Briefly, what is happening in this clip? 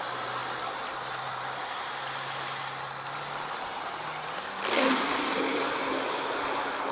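A radio-controlled catamaran boat's motor running slowly with a steady low hum.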